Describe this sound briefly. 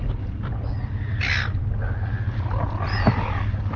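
Silver gulls calling in a flock, several harsh squawks one after another.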